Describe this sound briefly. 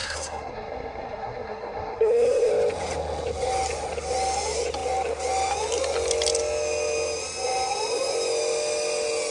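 Small electric motors of an RC wheel loader whining as it drives and works its bucket.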